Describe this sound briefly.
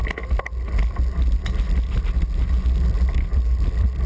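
Wind buffeting the microphone of a bicycle-mounted GoPro at riding speed: a loud, steady low rumble, with a faint steady hum above it.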